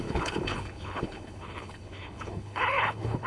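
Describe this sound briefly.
Newborn Shiba Inu puppies squeaking and whimpering in short, high, wavering cries.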